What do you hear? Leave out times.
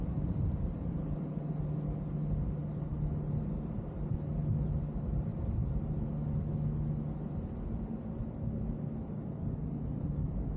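A steady engine drone, with a low rumble beneath it.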